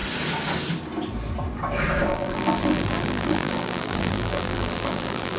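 Water spraying from a GURIN high-pressure rainfall shower head with its flow restrictor removed, running at higher pressure. The rush dips briefly, then builds and runs steadily from about two and a half seconds in.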